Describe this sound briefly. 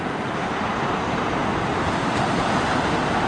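Ocean surf breaking and washing up the beach.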